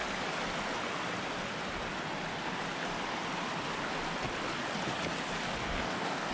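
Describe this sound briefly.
Fast-flowing rocky upland stream rushing and splashing over stones and small cascades, a steady close rush of water.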